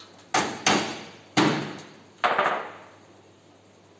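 Four sharp blows struck on a washing machine's sheet-metal cabinet and drum assembly, each ringing briefly, the last one a quick double hit.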